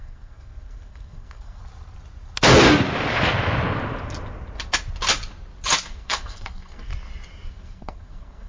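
Mosin-Nagant bolt-action rifle fires a single shot about two and a half seconds in, with a long echoing tail. About two seconds later come four sharp metallic clicks as the bolt is worked.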